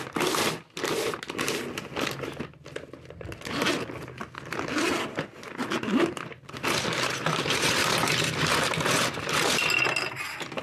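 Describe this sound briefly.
Clear plastic bag crinkling and rustling while small hard-plastic toy kitchen pieces clatter and knock together as they are unwrapped and tipped out.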